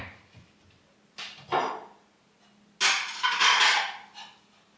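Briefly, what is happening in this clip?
Plates clattering and clinking as they are put away into a kitchen cupboard, in several separate bursts.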